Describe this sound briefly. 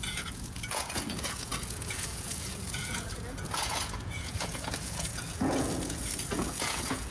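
Hotteok frying in oil on a flat steel griddle, a steady sizzle.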